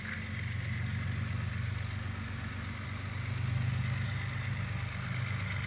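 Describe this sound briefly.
Two diesel locomotives approaching slowly, their engine rumble growing gradually louder as they draw near.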